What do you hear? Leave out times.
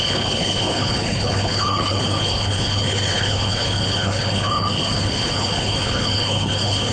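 Crickets trilling steadily.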